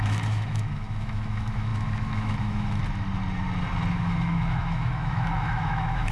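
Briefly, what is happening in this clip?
Mazda MX-5 race car's four-cylinder engine running hard under racing load, heard from inside the stripped cockpit. The steady drone is broken by a few brief dips.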